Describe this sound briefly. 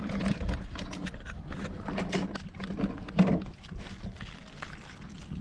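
Wet fish and chunks of ice being handled on concrete: irregular slaps, knocks and clicks as a gloved hand sorts the catch.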